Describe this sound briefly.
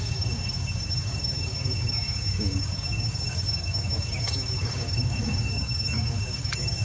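Steady background: a constant high whine made of several steady tones over a low hum.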